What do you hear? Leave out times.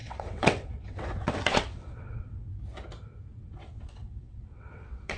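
Hard plastic clamshell VHS cases being handled and swapped.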